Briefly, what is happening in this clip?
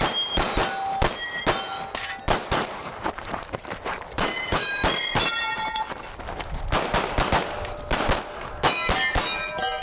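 Rapid pistol fire through a timed practical-shooting stage: quick strings of shots with short breaks as the shooter moves between positions, and steel targets ringing with clear steady tones after hits.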